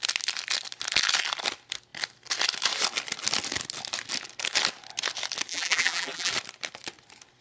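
Foil wrapper of a Panini Select hockey card pack being torn open and crinkled: a dense crackling rustle that stops about six and a half seconds in.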